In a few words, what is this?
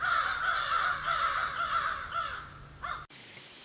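bird flock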